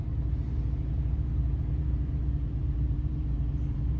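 Steady low drone of a semi-truck's engine and road noise heard inside the cab while cruising at highway speed.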